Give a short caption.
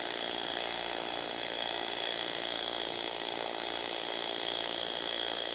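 Dekton DK-2603BL cordless rotary hammer drill boring a 10 mm masonry bit into a block of bluestone, running steadily with a high whine.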